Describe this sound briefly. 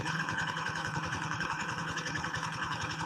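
A small engine running steadily, with a fast, even pulsing beat that does not change.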